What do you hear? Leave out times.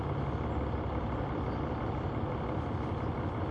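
A Neoplan AN459 articulated bus's Caterpillar C9 diesel engine running at a steady level, heard from inside the passenger cabin as a deep rumble mixed with a steady hiss of cabin noise.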